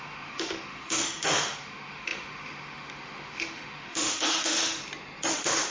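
Hammer tapping a drift against a Ducati 998 piston's gudgeon pin to knock it out: about ten light metallic taps in uneven groups, each with a short ring.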